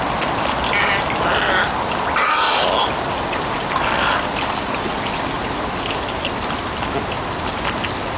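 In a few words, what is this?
wading bird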